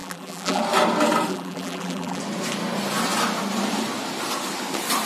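Straight edge scraping across freshly applied cement plaster on a wall, a rough rasping in uneven strokes that swells about a second in and again near the end.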